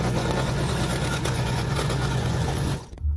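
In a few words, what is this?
scroll saw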